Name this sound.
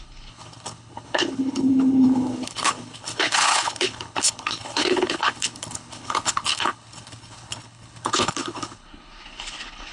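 paper towel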